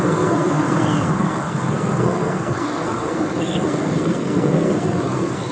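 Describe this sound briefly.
Outdoor ambience: a low rushing noise that swells and fades.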